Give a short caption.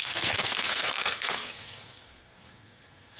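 A steady high drone of insects.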